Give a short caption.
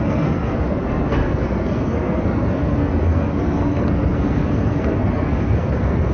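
R143 subway car in motion, heard from inside the car: a steady rumble of wheels on the rails with a faint steady hum.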